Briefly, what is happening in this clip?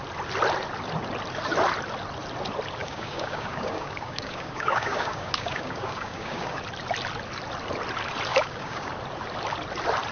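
Small waves lapping and sloshing against shoreline rocks in calm sea water.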